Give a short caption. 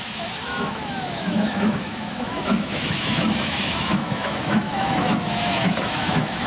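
Steam locomotive, LMS Stanier 8F 2-8-0 No. 48305, moving slowly past at close range with loud steam hiss and a run of knocks and clanks from its wheels and motion.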